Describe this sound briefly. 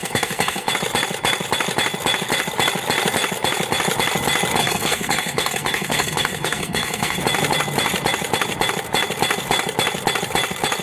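Tippmann Propane Hammer, a fuel-injected propane-powered post driver, hammering a 4-pound-per-foot steel U-channel post into the ground through a side-mount adapter.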